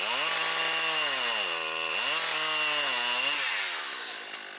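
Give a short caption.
Large Husqvarna chainsaw at full throttle cutting into a big poplar trunk, the engine pitch sagging and recovering over and over as the chain bites, with two short let-offs.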